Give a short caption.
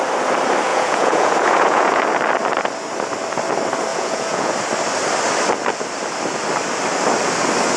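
Jet boat under way on a river.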